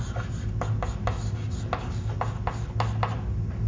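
Chalk tapping and scratching on a blackboard as a word is written: a quick, irregular run of faint short strokes that stops about three seconds in.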